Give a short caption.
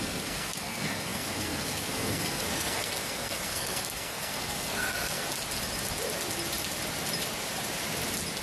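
Heavy rain pouring down steadily on the surroundings.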